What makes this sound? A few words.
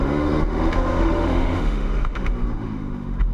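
pit bike engine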